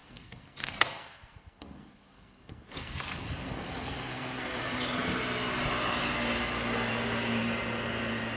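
A sharp click about a second in, then, from about three seconds in, steady road traffic from the street with a vehicle engine's hum running under it.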